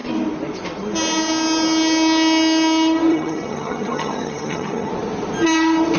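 Indian Railways WAP-7 electric locomotive's horn: one long blast of about two seconds, then a short blast near the end, over the rising rumble of the train approaching.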